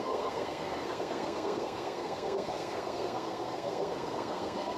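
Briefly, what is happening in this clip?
Interior running noise of a Kawasaki Heavy Industries C151 metro train in motion.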